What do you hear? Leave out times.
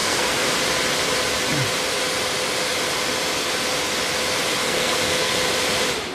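Desktop PC CPU cooler fan, salvaged with its finned aluminium heatsink, running hard.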